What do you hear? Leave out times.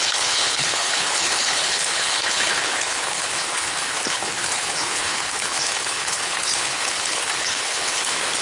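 Steady rain falling.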